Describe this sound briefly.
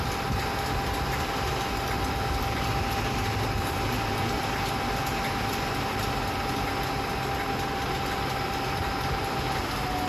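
Class 91 electric locomotive standing in an InterCity 225 train.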